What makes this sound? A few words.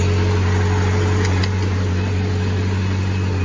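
diesel engine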